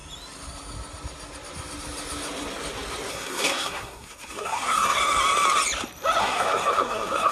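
Electric drive motor of an RC-converted Tonka dump truck whining as it drives on concrete. About halfway through it spins up with a rising whine, holds a wavering pitch, cuts out for a moment and picks back up.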